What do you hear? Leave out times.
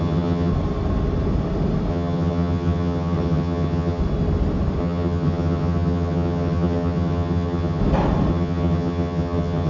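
Steady low hum and rumble of an elevator car in motion.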